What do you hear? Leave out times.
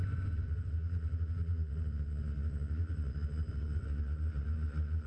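DJI F450 quadcopter's electric motors and propellers running steadily in flight, heard from the onboard camera, with a heavy low rumble of wind buffeting the microphone.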